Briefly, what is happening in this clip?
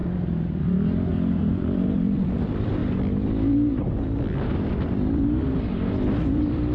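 Racing engine running hard under race conditions, its pitch rising and falling repeatedly as it revs up and backs off.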